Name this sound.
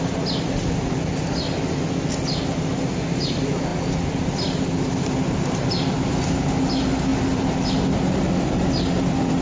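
air conditioner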